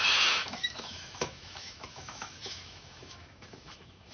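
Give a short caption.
Rubber scooter inner tube being handled, squeaking and rubbing, while it is checked for holding air.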